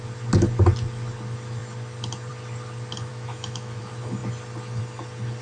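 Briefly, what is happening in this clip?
Computer keyboard typing.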